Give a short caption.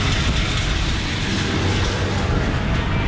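A machine's engine running steadily, with a few knocks early on from blocks or a lintel being handled.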